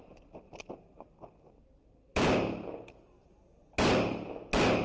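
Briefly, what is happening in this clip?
Semi-automatic pistol shots fired in quick strings of five to seven.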